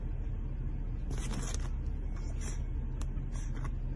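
Steady low rumble of a car cabin on the move, with a few brief rustles, the longest about one and a half seconds in.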